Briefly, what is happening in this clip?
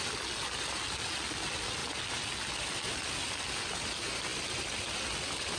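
Floor-level plaza fountain: many thin water jets shooting up through floor grates and falling back onto wet paving, a steady splashing of falling water.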